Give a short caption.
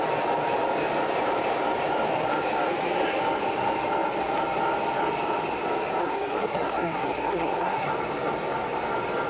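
MTH model DM&IR 2-8-8-4 Yellowstone steam locomotive running with a long string of coal hopper cars: a steady rolling rumble of model train wheels on the track.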